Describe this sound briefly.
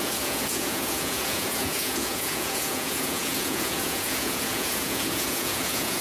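Steady rushing background noise with a faint low hum, with a few soft clicks over it.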